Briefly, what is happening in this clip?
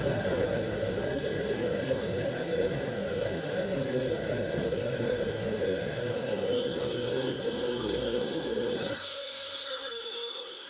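Electric ducted fan running with a steady high whine while an afterburner is fired through a clear tube. Short bursts of rushing noise come first.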